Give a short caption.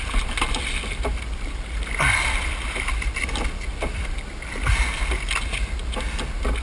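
Racing double scull being rowed easily: water swishing along the hull and the oar blades working the water, with a few sharp knocks.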